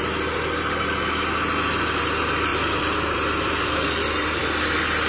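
Heavy vehicle engine running steadily with a low, even hum, working through deep mud.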